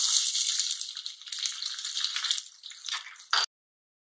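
Sliced onions sizzling sharply as they drop into hot oil with cumin seeds, then dying down to a lighter frying hiss. The sound cuts off suddenly near the end.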